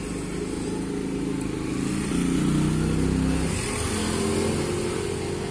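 A motor vehicle's engine drone that swells to its loudest around the middle and fades towards the end, like a car or motorcycle passing by.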